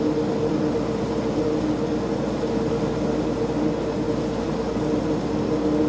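Pot of water near a rolling boil on the stove, a steady rushing noise with a steady low hum underneath.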